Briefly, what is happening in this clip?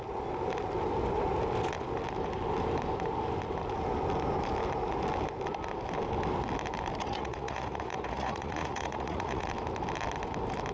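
Road bike rolling at race speed over rough asphalt, heard through an action camera mounted on the bike: a steady rush of wind and tyre noise with constant rattling jolts from road vibration.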